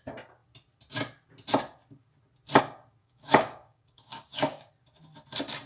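Cleaver-style kitchen knife chopping white onion on a wooden cutting board: a run of sharp, irregular chops, one to three a second with short pauses between them.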